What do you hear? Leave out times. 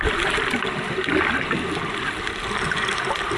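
Muffled underwater sound from a camera below the surface.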